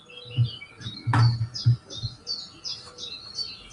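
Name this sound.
birds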